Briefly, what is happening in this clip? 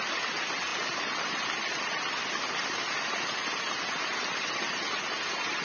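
Small waterfall: thin streams of water dropping a short way onto rocks and splashing, a steady, even rushing that is bright and hissy with little low rumble.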